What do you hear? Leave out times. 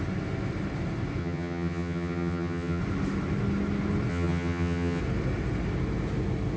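Diesel engine of a LiAZ-5292.21 city bus, heard from inside the passenger cabin as the bus drives, over steady road noise. Its low hum rises and falls in pitch several times as the bus speeds up and slows.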